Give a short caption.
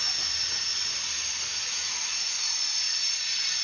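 Coal train's hopper cars rolling past, steel wheels on the rail giving a steady high hiss and squeal.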